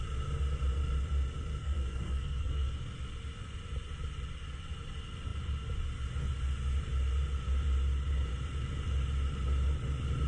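Yamaha YZF-R3 parallel-twin engine running at a steady cruise under way, mixed with heavy wind rumble on the rider's camera microphone.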